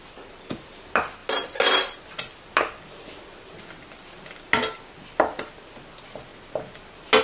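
Scattered clinks and knocks of spoons against a stainless-steel saucepan as butter is dropped into caramel sauce and stirred in with a wooden spoon. The loudest, ringing clinks come about one and a half seconds in; softer knocks follow every second or so.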